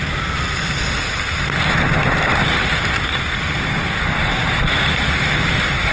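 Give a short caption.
Wind rushing over the camera microphone during a paraglider's final descent, fading as the glider slows.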